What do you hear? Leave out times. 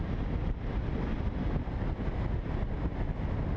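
Motorcycle engine pulling away and accelerating.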